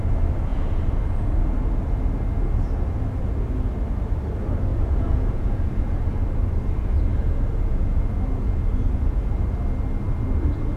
"Saturday afternoon without laughing students but with howling dog in the time of COVID19" Soundscape
Chapter XCIX of Ascolto il tuo cuore, città. I listen to your heart, city
Saturday, June 6th 2020. Fixed position on an internal terrace at San Salvario district Turin, eighty-eight days after (but day thirty-four of Phase II and day twenty-one of Phase IIB and day fifteen of Phase IIC) of emergency disposition due to the epidemic of COVID19.
Start at 4:43 p.m. end at 5:26 p.m. duration of recording 43’22”
Piemonte, Italia, 6 June 2020, ~17:00